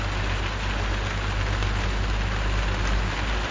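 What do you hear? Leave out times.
Steady hiss of rain falling.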